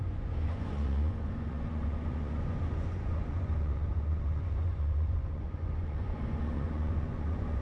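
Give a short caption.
Motorcycle engine running at low road speed, with wind and road noise over it.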